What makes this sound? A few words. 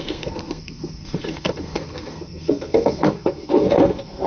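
camp grill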